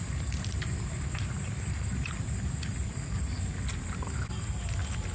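Small clicks and crinkles of lettuce leaves being handled, folded and dipped into chili sauce, with a bite or mouth click at the very end. A steady high whine and a low rumble sit underneath.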